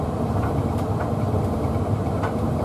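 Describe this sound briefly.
Hoover Visiontech Infinity VTV581NC tumble dryer running a Rapid 40 drying program. The motor and fan give a steady hum as the drum turns a bathmat, with occasional light taps at irregular moments.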